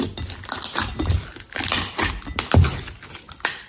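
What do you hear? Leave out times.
Thick slime being kneaded, squeezed and stretched by hand.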